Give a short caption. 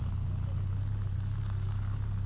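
Off-road 4x4's engine running steadily at low revs, its pitch rising and falling a little with the throttle, with scattered knocks and rattles from the vehicle over the rough track.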